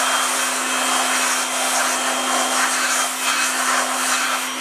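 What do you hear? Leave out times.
Handheld electric air blower blowing dust out of an opened laser toner cartridge. It is switched on in short bursts a couple of times, each with a rising whine as the motor spins up.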